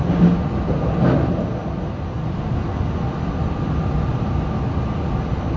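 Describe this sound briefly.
Steady low running rumble of a Joetsu Shinkansen E4-series "Max Toki" bullet train, heard inside the passenger car.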